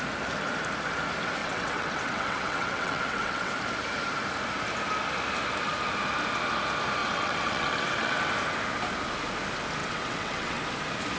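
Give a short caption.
Steady hiss and patter of wet, slushy snow falling.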